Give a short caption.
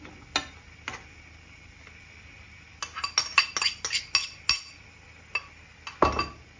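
A metal spoon clinking and scraping against a small bowl and a frying pan. Single clicks come first.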